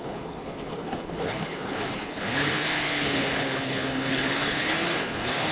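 Two-stroke chainsaw revving up to high speed about two and a half seconds in and held there. Its pitch dips and rises again near the end as the throttle is eased and opened.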